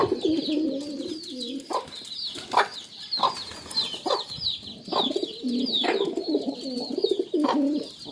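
Pigeons cooing in low, warbling, overlapping calls, with high thin chirps and short sharp taps about once a second from the feeding flock.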